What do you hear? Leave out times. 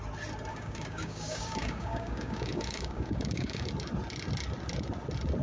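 Off-road vehicle's engine running steadily as it drives a bumpy dirt track, with repeated knocks and rattles from the bumps.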